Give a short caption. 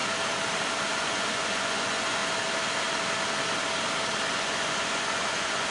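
Helicopter cabin noise in flight: a steady rush of engine, rotor and air, with a few faint steady whining tones held through it.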